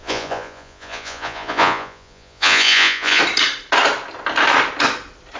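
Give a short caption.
Hard plastic Duplo blocks of a marble run clattering and clicking as they are handled, in more than a dozen short bursts with quiet gaps between.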